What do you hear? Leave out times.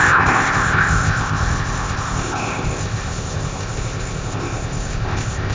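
Motorcycle engine running at low road speed, muffled as heard through the camera housing, over a steady hiss, with a faint steady high-pitched whine on top.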